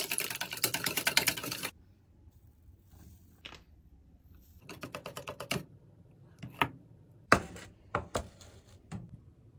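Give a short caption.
Wire whisk beating batter in a stainless steel bowl.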